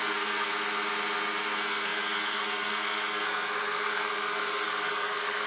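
Challenger II ultralight aircraft's engine and propeller droning steadily in flight, holding one unchanging pitch.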